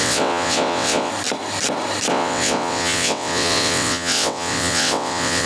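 Kitchen knife chopping an onion on a wooden chopping board: sharp knocks of the blade on the board in a steady rhythm, a little under three a second.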